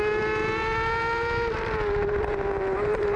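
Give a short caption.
Honda CBR600RR's 599 cc inline-four engine at racing revs, heard onboard.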